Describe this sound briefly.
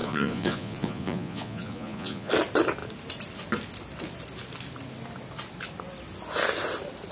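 Close-up chewing and mouth sounds of a person eating rice and vegetable curries by hand. There are irregular wet smacks and sharp clicks, with a few louder ones now and then.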